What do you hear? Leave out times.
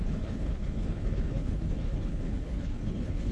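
A car driving along a highway at a steady pace: an even, low rumble of road and engine noise that holds steady throughout.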